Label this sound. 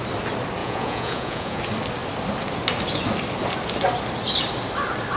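animal calls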